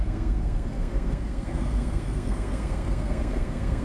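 Steady low drone inside the cab of a Peterbilt 389 semi truck at highway speed (about 55 mph): Cummins X15 diesel engine and tyre and road noise from pulling a very heavy load.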